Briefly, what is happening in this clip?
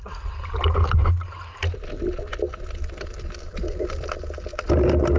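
Underwater sound on a reef, picked up by a camera below the surface: a constant wash of water noise dotted with many sharp clicks and crackles.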